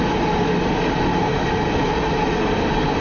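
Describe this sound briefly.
Empty CSX coal hopper cars rolling past at close range.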